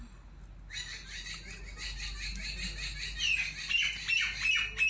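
Small birds chirping in a rapid, repeated series, starting about a second in and growing louder and sharper near the end.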